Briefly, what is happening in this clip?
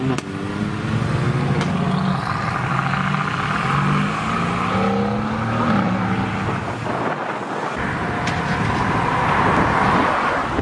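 Sports car engines revving and accelerating away one after another, each rising in pitch and dropping back as it shifts up through the gears.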